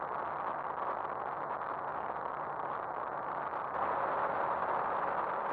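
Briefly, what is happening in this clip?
Heli-Tech LH 212 ultralight helicopter in flight, heard from inside the cockpit: a steady, loud mix of engine and rotor noise.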